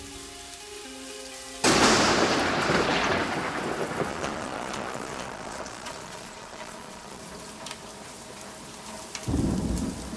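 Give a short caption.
Thunderstorm with steady heavy rain. Thunder dies away from a crack just as it begins.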